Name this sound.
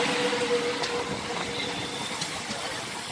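train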